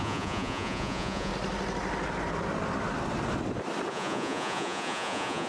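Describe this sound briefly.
A heavy diesel engine runs with a steady low hum under a loud, even rushing noise.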